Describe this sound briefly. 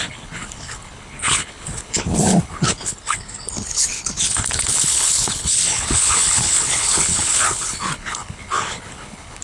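Two German Pinschers digging into a hole in soil: paws scratching and scraping earth in quick, irregular strokes.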